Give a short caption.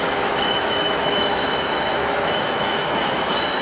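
Cable tray roll forming machine running, steel strip passing through its forming rollers: a steady mechanical clatter and rumble.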